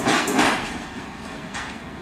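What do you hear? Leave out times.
Open-top freight wagons rolling past, their wheels clattering over rail joints in irregular groups.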